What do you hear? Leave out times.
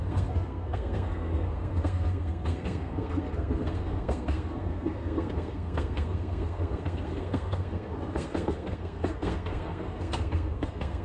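Alishan Forest Railway narrow-gauge train running, heard from the cab: a steady low rumble with irregular clicks and knocks of the wheels over the rail joints.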